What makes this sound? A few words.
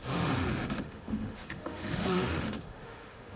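boat oars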